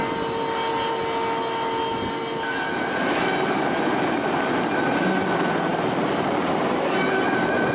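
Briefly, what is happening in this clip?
CH-46 Sea Knight tandem-rotor helicopter running close by.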